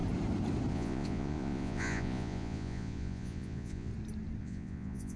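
A crow cawing once, about halfway through, over a steady low outdoor rumble.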